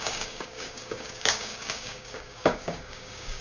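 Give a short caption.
Plastic shrink wrap crinkling and tearing as it is peeled off a sealed Panini Spectra trading card box: irregular crackles.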